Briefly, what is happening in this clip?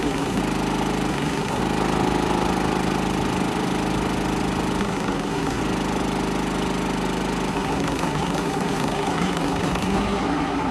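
Westinghouse iGen4500 inverter generator's single-cylinder engine running steadily under about a 2,000-watt load.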